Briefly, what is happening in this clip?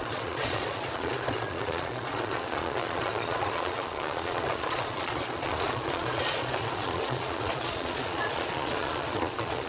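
Small steam train heard from its open passenger car as it rolls along the track: a steady rumble of wheels on rail.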